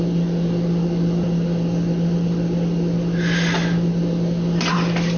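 Steady low hum with faint handling noise: a soft paper rustle about three and a half seconds in as a paper stencil is lifted off the cup, then a light tap about a second later.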